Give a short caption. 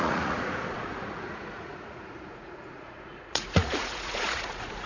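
City street ambience.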